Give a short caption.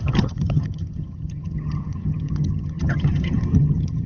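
Water heard through a waterproof action camera as it goes under: a muffled low rumble and gurgling while submerged.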